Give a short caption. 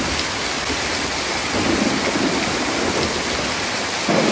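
Heavy rain falling steadily, with thunder rumbling low several times.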